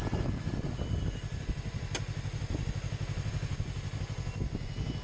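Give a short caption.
Yamaha MT-03 motorcycle with an Arrow Pro-Race exhaust running at low speed in low revs.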